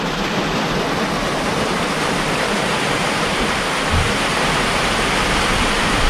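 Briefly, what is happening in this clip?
Steady rain falling on the van, heard from inside it.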